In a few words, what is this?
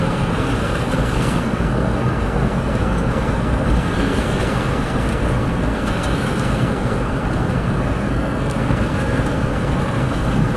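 car interior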